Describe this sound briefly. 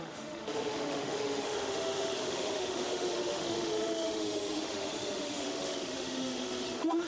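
Paris Métro train running, heard from inside the carriage.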